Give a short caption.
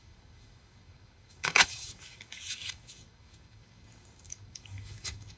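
Tarot cards handled by hand: a card lifted off the pile and set aside, giving a few faint snaps and light taps of card on card.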